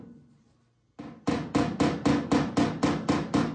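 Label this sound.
hammer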